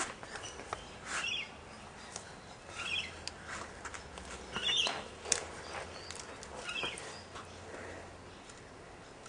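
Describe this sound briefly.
Birds chirping.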